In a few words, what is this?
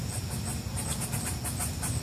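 insect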